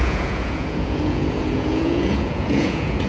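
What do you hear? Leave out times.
Heavy rain hissing on wet pavement while a coach bus drives past with its engine running.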